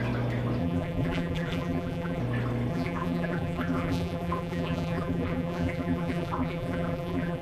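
Aquarium water dripping and bubbling in small scattered plinks over a steady low hum.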